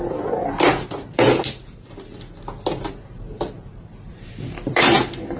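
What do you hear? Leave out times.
Small billiard balls clicking against each other and knocking against the cushions and frame of a toy tabletop pool table as a cat bats them with its paw: a string of separate sharp clicks and knocks at irregular intervals.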